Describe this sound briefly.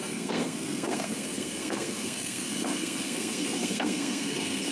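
Miniature live-steam Britannia Pacific locomotive, 70008 Black Prince.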